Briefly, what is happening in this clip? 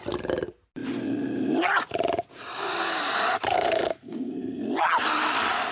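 Animal cries and harsh, rasping vocal sounds in short separate bursts, cut one after another with sudden breaks between them.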